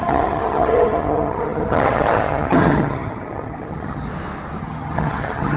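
Ice hockey skates scraping and carving on the ice, then one sharp, hard hit at the net about two and a half seconds in, the loudest sound, as play reaches the goal.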